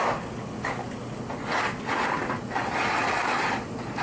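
A small pack of Nestlé Smarties being handled and opened by hand: a sharp click, a few short rustles, then about a second and a half of steady rustling of the packaging.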